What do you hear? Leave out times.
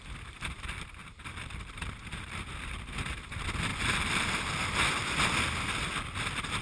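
Storm wind buffeting the microphone, with rough sea rushing and breaking along a sailing yacht's hull.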